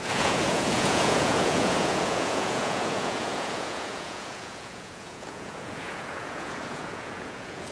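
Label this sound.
rushing noise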